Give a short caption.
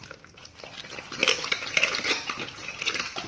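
Pit bulls chewing and biting raw duck quarters, with a run of irregular wet smacks and clicks.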